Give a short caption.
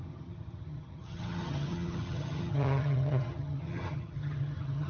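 TechArt Porsche Cayman GT Sport's tuned 3.8-litre flat-six, through a loud exhaust: revved and accelerating several times, its pitch climbing and falling back.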